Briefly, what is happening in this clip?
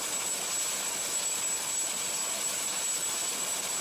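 Helicopter turbine engines and rotor running steadily on the deck: a constant rushing noise with a steady high-pitched whine.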